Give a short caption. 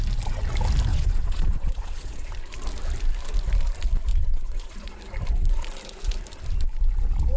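Water poured from a plastic bucket into a PVC pipe funnel, splashing and trickling, to fill the drum of a water pump. Wind buffets the microphone throughout.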